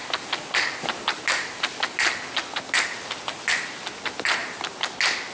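Footsteps of several people walking on a hard floor: sharp shoe taps, the loudest set falling evenly at about three steps every two seconds, with fainter, irregular steps of others in between.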